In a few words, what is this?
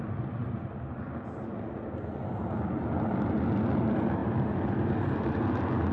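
jet aircraft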